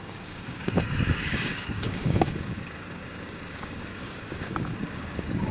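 Wind on the microphone, with a few rustles and knocks from a plastic bag and wrapped packages being handled, loudest about one to two and a half seconds in.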